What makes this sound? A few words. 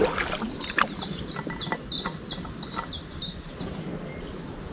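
bird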